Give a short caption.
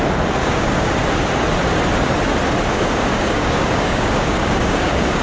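The Cèze river's whitewater rushing through rocky rapids and cascades, a steady, unbroken water noise.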